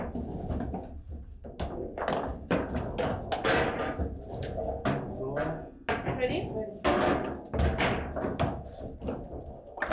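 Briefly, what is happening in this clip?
Table football play: the ball cracking off the plastic players, rods knocking and clacking, and sharp shots banging around the table in irregular bursts. There are a few brief lulls when the ball is out of play.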